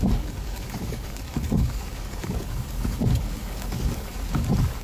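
Car windshield wipers thumping about every second and a half as they sweep, heard inside the cabin over rain and the car's steady low rumble.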